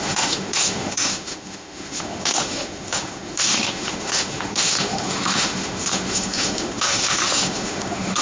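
A metal fork scraping and clinking against a stainless steel bowl in irregular strokes, stirring wet chicken pieces coated in curd and spices.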